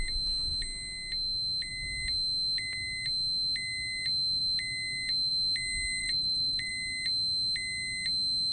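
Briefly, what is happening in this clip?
Radiation dosimeter alarm.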